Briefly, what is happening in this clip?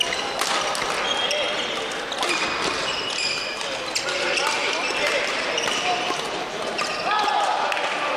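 Badminton hall ambience: frequent sharp clicks of rackets hitting shuttlecocks from several courts, short squeaks of court shoes, and voices, all echoing in the large hall.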